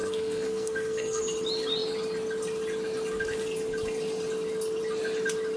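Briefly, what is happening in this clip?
A steady hum held at one mid pitch, with faint small taps and scrapes of a spoon and fingers working on a metal baking tray.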